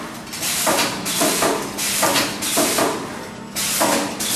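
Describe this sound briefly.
Two-table semiautomatic wire welding machine working through its cycle.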